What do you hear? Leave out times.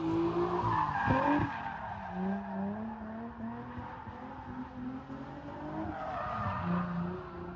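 V6 drift car's engine revving hard with its rear tyres squealing and skidding through a slide, the engine note rising and falling.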